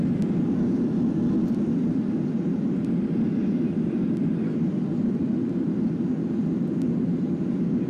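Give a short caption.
Cabin noise of a Boeing 737-800 on its landing rollout.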